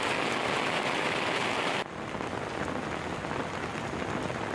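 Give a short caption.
Steady rain falling, a dense even hiss of drops on wet ground.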